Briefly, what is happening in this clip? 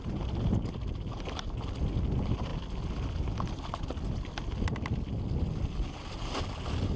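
Wind rumble on a helmet-mounted camera's microphone and tyres running over dirt on a fast mountain-bike descent, with scattered rattles and knocks from a fully rigid Redline Monocog singlespeed bouncing over rough trail.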